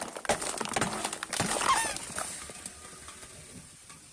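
A car tyre crushing a row of filled rubber balloons and a soda can: a rapid run of pops, crunches and splatters with a few short squeaks, loudest about two seconds in. It then gives way to a fading fizz from the spilled foam.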